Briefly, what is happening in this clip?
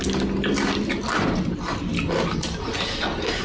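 Close-up crunchy biting and chewing of crisp fried salted fish and raw vegetables: irregular crackles.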